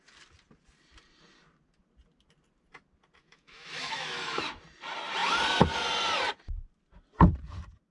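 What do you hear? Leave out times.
Wooden planks knocking and thudding as they are handled and laid down.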